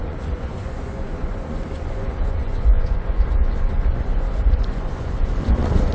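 Passenger ferry under way: a steady low engine and water rumble, with wind buffeting the microphone on the open deck. The rumble and wind grow louder about five and a half seconds in.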